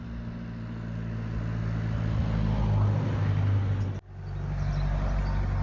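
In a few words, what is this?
vehicle engine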